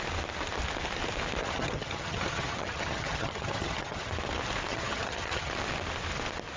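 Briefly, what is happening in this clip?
Heavy, steady rain, with many separate drops striking close by.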